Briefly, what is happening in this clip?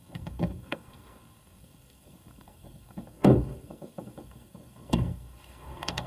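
Hands fitting low-voltage wire connectors inside a sheet-metal air handler cabinet: irregular knocks and clicks with light rustling between them.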